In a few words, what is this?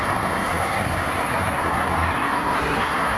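ambient noise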